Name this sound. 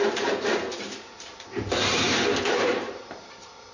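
cordless drill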